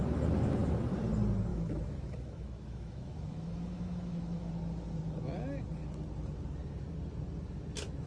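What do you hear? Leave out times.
Shuttle bus engine idling with a steady low hum.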